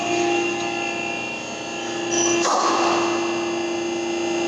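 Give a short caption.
Two-post vehicle hoist raising: its electric hydraulic pump motor hums steadily, with a few sharp metallic clanks from the safety locks as the arms go up.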